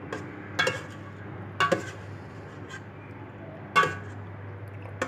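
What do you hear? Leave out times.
Metal spoon stirring a thick chicken stew in a stainless steel pot, the spoon clinking against the pot several times.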